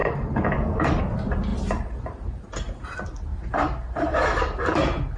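Scattered light metal clicks, knocks and scrapes, about one a second, as a 1960 Elgin 18 hp outboard's lower unit is worked up into the midsection housing, its drive shaft and water tube being guided into place.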